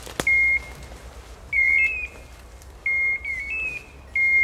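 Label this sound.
beeper collar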